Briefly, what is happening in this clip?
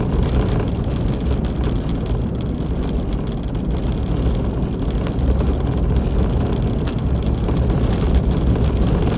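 Steady low rumble of a vehicle driving, with engine and road noise heard from inside the cab.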